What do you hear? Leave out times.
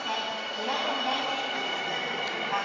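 Tokyu 5050 series electric train departing an underground station platform, its motors and wheels running as it pulls away, with a steady high tone.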